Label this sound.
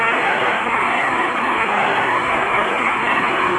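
radio static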